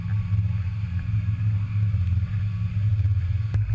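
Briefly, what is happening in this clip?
Steady low drone of a trolling boat's engine and propeller with water rushing past, muffled as heard from a GoPro towed on a downrigger cannonball.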